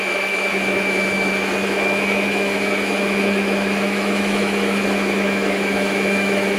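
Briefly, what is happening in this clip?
SilverCrest stand mixer running steadily at one speed, its beaters whisking sponge-cake batter in the bowl: an even motor hum with a thin high whine over it.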